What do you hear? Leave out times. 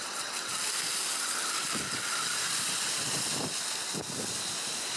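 Electric RC truggy driving over dry leaves and sand: the motor whines, rising and falling in pitch, over a steady rush from the tyres churning through leaves.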